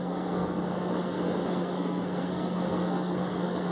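A boat's motor running steadily, a constant low hum over an even wash of noise.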